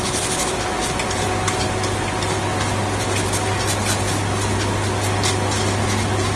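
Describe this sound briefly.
Paintbrush loaded with gouache stroking across sketchbook paper: soft brushing with scattered light ticks, over a steady low hum.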